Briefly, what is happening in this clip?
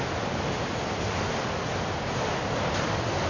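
Autorack freight cars rolling past on the rails: a steady rushing noise of wheels on track, with a few sharp knocks.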